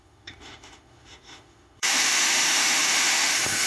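Angle grinder with a cut-off disc starts abruptly about halfway in and runs steadily under load, cutting into a jammed clutch release-bearing hub on the gearbox's splined shaft. Before it, only faint small sounds.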